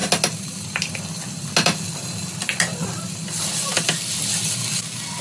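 A spatula clicking and scraping against a nonstick frying pan as a paste is stirred into hot oil, with a quick run of taps at the start and single knocks later. From about three and a half seconds in, the oil sizzles with a steady hiss. A low steady hum runs underneath.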